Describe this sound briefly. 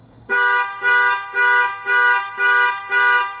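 Car alarm sounding through the car's horn.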